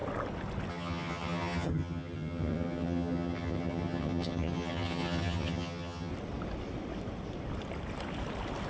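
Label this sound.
footsteps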